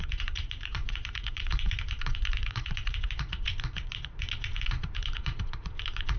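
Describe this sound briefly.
Steady, fast typing on a Phoenix R1 custom mechanical keyboard with a brass base, ABS plate and lubed Cherry MX Black linear switches. It makes a continuous stream of quick keystroke clacks.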